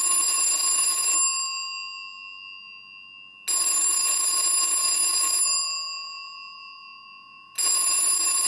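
Western Electric 592A external telephone ringer, a very loud double-gong bell, ringing in three bursts of about two seconds each, one every four seconds, the gongs humming on and fading between bursts.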